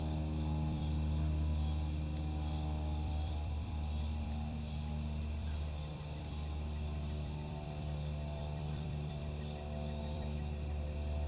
Stinging Nettle Trail, Ballwin, Missouri, USA - Stinging Nettle End
Out looking for pawpaws and made this recording from a bench at the end of the Stinging Nettle Trail before trail is washed out by the Meramec River to the east.